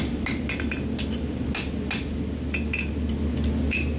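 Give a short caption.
Farrier's hammer striking a red-hot steel horseshoe on an anvil, forging it to shape.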